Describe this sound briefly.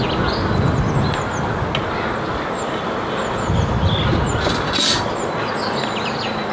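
Outdoor ambience of birds chirping and calling throughout.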